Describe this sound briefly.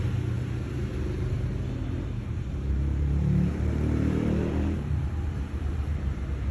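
An engine running with a steady low rumble.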